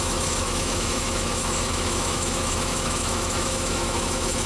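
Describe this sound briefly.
Motor-driven vermicelli-making machinery running: a steady mechanical hum with a constant drone.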